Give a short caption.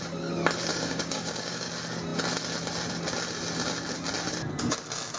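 Arc welding on scrap steel: a steady spitting crackle from the arc, broken by short pauses as the welder stops and restarts the bead, with a faint low hum under it.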